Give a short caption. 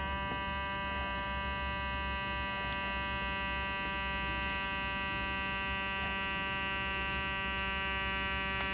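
Small electric air pump of a Citizen CH-657 wrist blood pressure monitor whining steadily as it inflates the cuff for a measurement.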